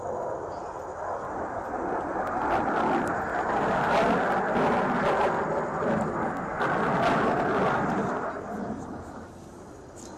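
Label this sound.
jet engine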